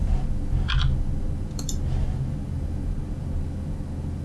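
Two faint computer mouse clicks, about one and two seconds in, over a low steady hum.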